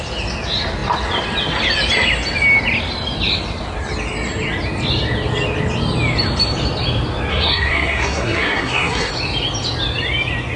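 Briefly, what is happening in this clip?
Many songbirds singing at once in a dawn chorus: a dense, overlapping stream of short chirps and trills, over a faint, steady low rumble.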